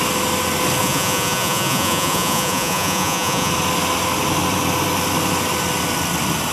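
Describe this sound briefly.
Tracked stump grinder running at steady full speed, its cutter wheel grinding into a stump, with a constant engine drone and a steady whine.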